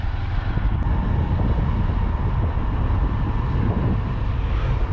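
Motorbike ride: steady wind rush over the microphone mixed with the bike's engine and road noise.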